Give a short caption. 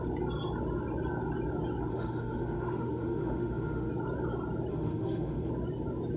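Aquarium air pump and filter running.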